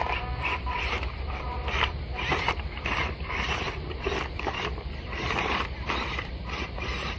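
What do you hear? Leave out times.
Small electric motor and gearbox of a 1/16-scale WPL C24-1 RC crawler truck whirring in short, uneven bursts of throttle as it climbs over loose slabs of tree bark, with the bark creaking and knocking under the tires.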